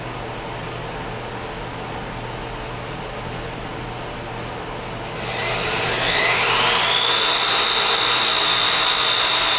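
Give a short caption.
Cordless drill boring into the steel frame of a wheelchair base.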